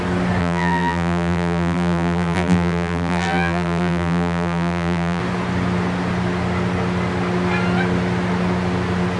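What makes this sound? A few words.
turkey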